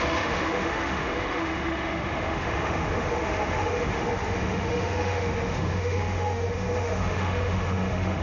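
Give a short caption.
Onewheel electric board's hub motor whining as it rides, several pitches gliding up and down together with speed, over a steady rush of rolling noise.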